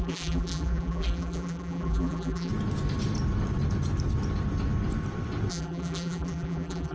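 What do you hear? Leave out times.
Barber's thinning scissors snipping hair in a run of light clicks.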